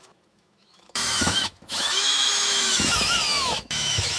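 Milwaukee Fuel cordless drill starting about half a second in and drilling into the vehicle's floor in three runs with two short breaks, its motor pitch sagging and recovering as the bit bites.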